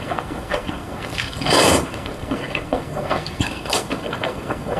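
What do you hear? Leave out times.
Loud close-up slurping of cold buckwheat noodles in icy broth (naengmyeon), several separate slurps.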